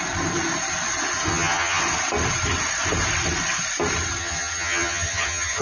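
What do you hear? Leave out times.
Chopped beef innards simmering and sizzling in a wok with calamansi juice just added.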